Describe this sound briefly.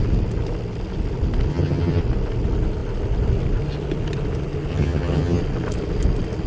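Wind rushing over the microphone and the rumble of a mountain bike's tyres rolling fast down a dirt singletrack. Scattered small clicks and rattles from the bike run through it.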